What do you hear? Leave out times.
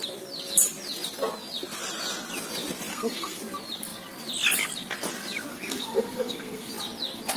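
Young Aseel chickens feeding from a steel bowl: beaks tap and click on the metal while they cluck and give short high chirps.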